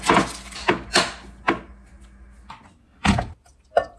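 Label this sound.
pouring liquid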